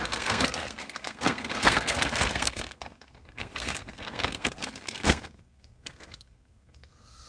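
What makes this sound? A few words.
plastic bag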